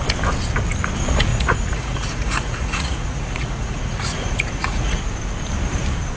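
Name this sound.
campfire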